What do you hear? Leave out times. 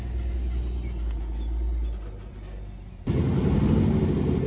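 A vehicle engine running under way.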